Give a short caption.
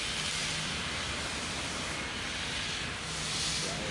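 Metre-gauge 2-10-2 tank steam locomotive 99 7239-9 starting away with its train.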